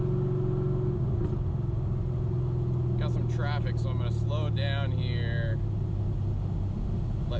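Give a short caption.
Camaro SS V8 heard from inside the cabin, running steadily at a cruise.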